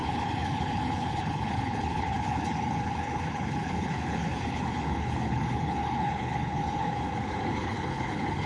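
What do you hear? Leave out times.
Combine harvester running steadily while cutting paddy, with a constant whine over the engine noise.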